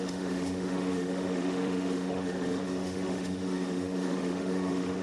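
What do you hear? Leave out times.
AS Motor commercial battery lawnmower mulching grass: the motor and spinning blade give a steady hum over a hiss.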